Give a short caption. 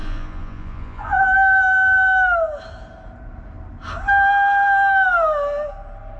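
A woman's voice singing long wordless notes.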